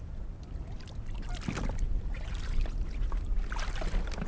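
Wind rumbling on the microphone, with water splashing and sloshing against a kayak in a few short surges, about two seconds in, near three seconds and again near the end.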